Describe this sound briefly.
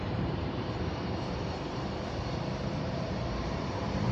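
Steady rumble of a passing vehicle.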